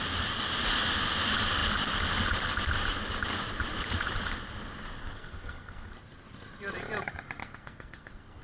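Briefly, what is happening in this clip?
Mountain bike ridden fast down a dirt singletrack, heard from a helmet camera.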